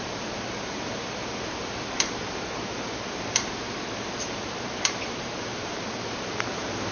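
White Lightning Ultra 1200 studio strobe firing three times, each flash a sharp click, about a second and a half apart as it recycles on Vagabond Mini battery power. A couple of much fainter ticks fall between the flashes.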